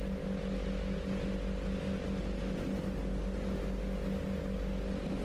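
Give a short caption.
Loud, steady droning background sound: constant low hum tones over a rushing haze and a deep rumble, without change. It is the masking track of a subliminal, laid over the affirmations.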